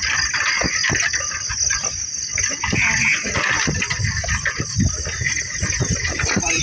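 Crickets trilling in a steady high chorus, with irregular low scuffs of footsteps on a brick path.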